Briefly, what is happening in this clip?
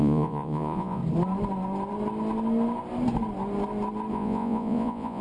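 Competition car's engine heard from inside the cabin, held at high revs under hard driving.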